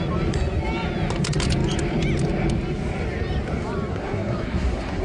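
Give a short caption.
Indistinct voices of spectators and young players on an open field, over a steady low rumble of wind on the microphone.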